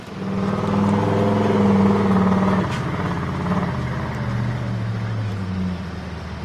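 A Proto-class trial truck's engine revving hard under load as the truck climbs a steep dirt mound. It comes up sharply about half a second in and eases off a little about three seconds in, when there is a single sharp click. It drops back near the end.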